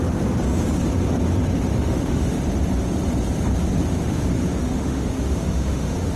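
Low rumble of a Kobe Municipal Subway train pulling out of the underground station, steady and slowly fading as it leaves.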